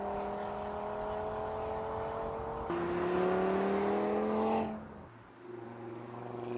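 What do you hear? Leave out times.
Audi RS 3's 2.5-litre turbocharged five-cylinder engine accelerating hard, its note rising steadily.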